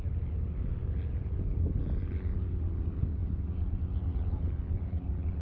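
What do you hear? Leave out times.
Steady drone of a propeller aircraft engine over a heavy low rumble of wind on the microphone, with people talking nearby.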